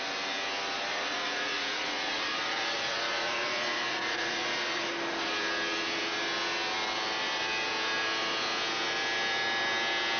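Kawasaki two-stroke triple motorcycle engine pulling in gear on a rolling-road dynamometer, its pitch climbing slowly and steadily as it gathers speed under load.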